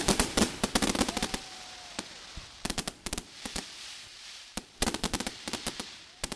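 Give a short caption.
Display fireworks going off.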